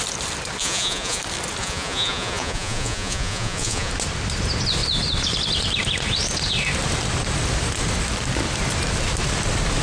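Campfire crackling with scattered sharp pops over a steady patter of rain. About four and a half seconds in, a bird sings a short descending trill. Near the end comes a breathy rush of someone blowing on a glowing ember.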